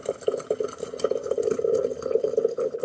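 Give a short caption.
Freshly boiled water poured in a steady stream from an electric kettle into a glass teapot.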